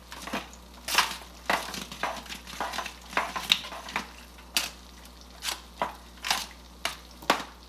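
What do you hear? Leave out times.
A metal utensil scraping and tapping in a disposable aluminium foil pan while cooked penne and butter are stirred together, with a crinkle of the foil.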